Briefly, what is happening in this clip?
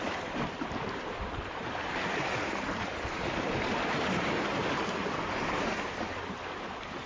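Sea water washing at the shore, with wind on the microphone.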